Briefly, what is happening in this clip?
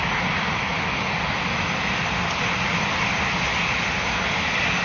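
Boeing 757 jet airliner on final approach, its engines giving a steady noise that holds an even level throughout.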